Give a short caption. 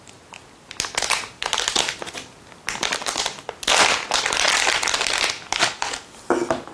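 A clear plastic bag crinkling and rustling as hands open it and pull out the circuit board inside.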